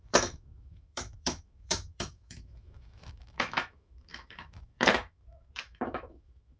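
Casino chips clacking against each other as a hand gathers them and stacks them into the chip rail of a craps table: over a dozen sharp, irregularly spaced clicks.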